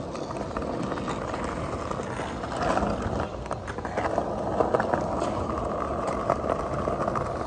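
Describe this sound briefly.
Skateboard wheels rolling over stone paving tiles: a steady rumble broken by short sharp clicks as the wheels cross the tile joints.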